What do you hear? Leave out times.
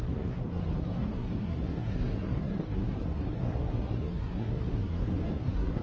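Airflow buffeting an action camera's microphone during a tandem paraglider flight: a steady, loud, low rumble of wind noise.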